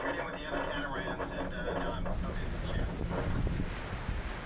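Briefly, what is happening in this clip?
Strong gusting wind blasting across a catamaran's deck and buffeting the microphone, over wind-driven chop in the harbour.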